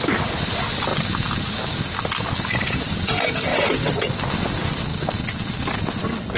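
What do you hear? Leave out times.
Water heating in a stainless steel camping mug on a hot wood-burning tent stove, hissing steadily.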